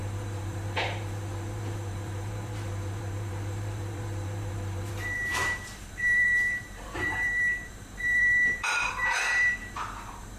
Kitchen noises microwave
6 minutes 20 secs of Lunch time Kitchen noises with cooking eggs, microwave open close and use, gas hiss, mugs clings, light washing up noises open drawers reset pans, cups and mugs
clings, cooking, eggs, gas, hiss, Kitchen, microwave, mugs, up, washing